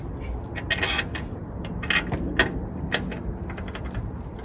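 Scattered light clicks, rattles and short scrapes of a screw and parts being fitted into an EGO 56-volt two-stage snow blower by hand during assembly.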